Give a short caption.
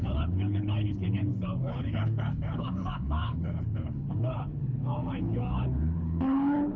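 Nissan 350Z drift car's engine heard from inside the cabin, revs rising and falling over and over as it is driven hard.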